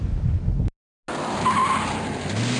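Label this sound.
car engine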